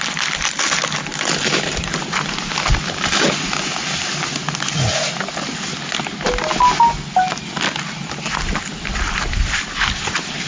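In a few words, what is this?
plastic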